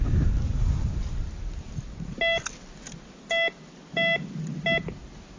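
Metal detector giving short, identical beeps, five of them at irregular intervals in the second half as the search coil passes over a buried metal target, after some low rustling near the start.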